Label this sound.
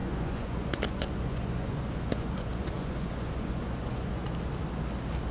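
hum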